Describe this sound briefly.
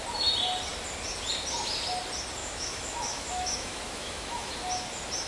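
Woodland birdsong.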